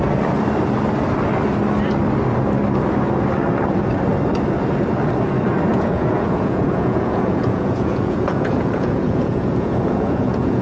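Motorboat running steadily under way, its engine and water noise forming an even rush heard from aboard. A single sharp click comes about eight seconds in.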